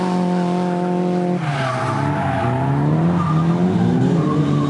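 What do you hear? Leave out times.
Drift cars sliding through a corner one after another, tyres squealing steadily. Their engines rev up and down as the drivers work the throttle through the slide.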